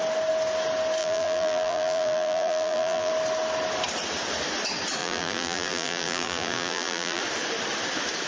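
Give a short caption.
Steady hiss of running industrial food-frying equipment.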